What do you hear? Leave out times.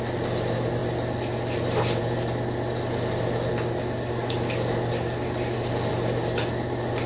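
A steady low machine hum with a few faint, scattered taps of a chef's knife on a plastic cutting board as celery is sliced thin.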